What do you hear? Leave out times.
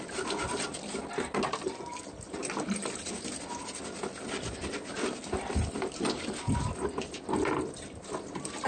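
A brush scrubbing a fan guard in a basin of soapy water: sloshing and splashing with the scratch of bristles and sharp knocks of the guard against the basin.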